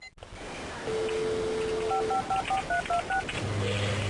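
Telephone dial tone, then seven quick touch-tone key beeps as a number is dialled.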